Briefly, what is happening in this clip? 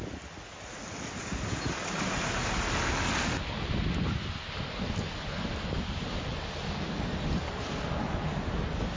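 Wind buffeting the microphone in a low, uneven rumble, with road traffic passing.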